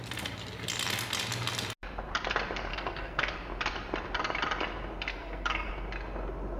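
Glass marbles rolling and clicking along a wooden marble-run track and into a wooden spiral: a quick, uneven run of light clicks and clatters.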